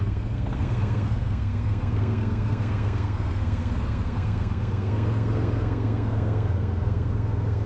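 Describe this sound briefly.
ATV engine running at a steady speed with little change in pitch.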